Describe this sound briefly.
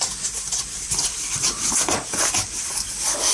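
Road tire being worked by hand onto a carbon clincher rim: soft rubbing of rubber and fingers on the rim, with a few small clicks.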